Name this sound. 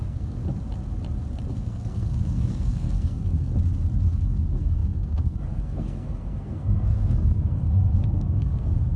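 rain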